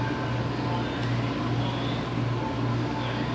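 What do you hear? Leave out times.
Steady low mechanical hum with a slight regular waver, over a faint room noise.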